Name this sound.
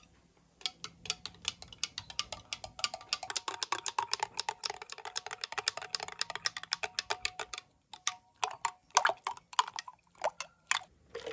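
spoon stirring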